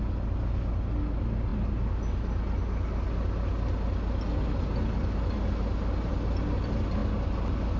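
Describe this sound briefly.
Fishing boat's engine running steadily, a constant low rumble.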